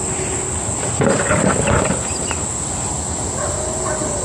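Metal tie-out chain rattling and clinking in a quick run of sharp knocks for under a second, about a second in, as a chained puppy scrambles under a car, over a steady high insect drone.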